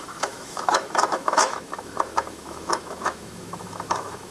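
Irregular light clicks and taps of metal parts being handled: a stainless cap-head bolt being started by hand to fasten a fender eliminator bracket under a motorcycle's tail.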